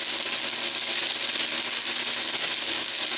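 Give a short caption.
A few light knocks over a steady shop hum.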